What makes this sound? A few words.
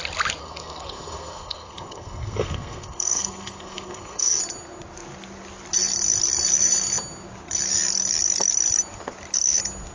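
fishing reel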